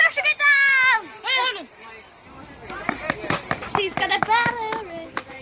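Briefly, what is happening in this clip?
Young children's voices: high-pitched, excited chatter and calls while they play.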